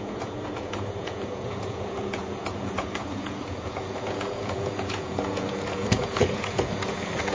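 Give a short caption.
OO gauge model train running on the layout: the electric motor of an Oxford Rail GER N7 tank locomotive hums steadily while the wheels click over the rail joints.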